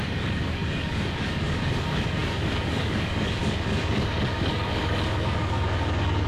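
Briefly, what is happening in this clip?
Coal train's cars rolling past, wheels rumbling and clattering on the rails.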